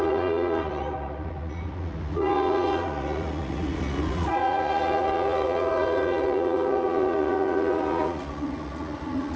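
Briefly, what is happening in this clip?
CSX freight locomotive's air horn sounding a crossing signal.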